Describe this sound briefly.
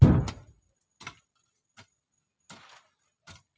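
A long-handled digging tool chopping and scraping into packed soil.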